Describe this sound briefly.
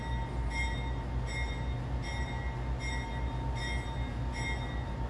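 Amtrak GE P42DC diesel locomotive with its V16 engine running at idle, a steady low pulsing rumble.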